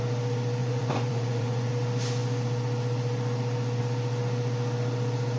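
Steady hum and whir of a stove's range-hood vent fan running, with a constant whine over a low hum. A faint click comes about a second in and a short hiss just after two seconds.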